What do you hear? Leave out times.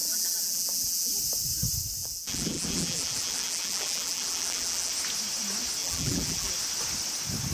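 Park fountains spraying and splashing.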